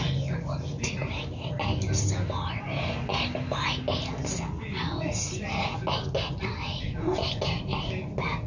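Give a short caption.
A young girl whispering steadily, too softly for the words to be made out.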